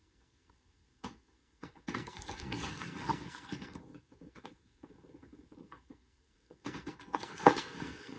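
A large picture book being handled and its pages turned: two spells of faint paper rustling, with a few light clicks and a sharper knock near the end.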